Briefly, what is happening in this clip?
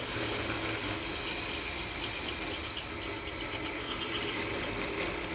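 Powered acetabular reamer, a 48 size, running as it reams the socket of a model pelvis, a steady drill-like whir with grinding.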